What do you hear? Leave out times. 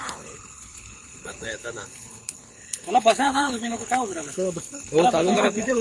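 People's voices.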